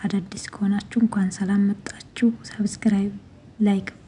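Speech only: a woman's voice talking, with no other sound standing out.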